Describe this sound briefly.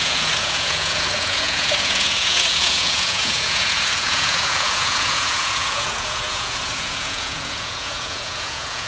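HO scale PlayArt Shinkansen Type Zero model bullet train running on the layout track, a steady hissing whir of its motor and wheels on the rails.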